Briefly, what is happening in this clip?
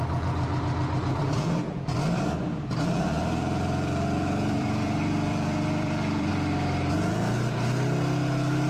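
Detroit Diesel V engine running with no exhaust pipes fitted, on its first start-up. It idles steadily.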